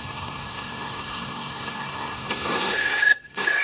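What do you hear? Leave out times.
Live steam scale model of ET&WNC #12 venting steam in a steady loud hiss.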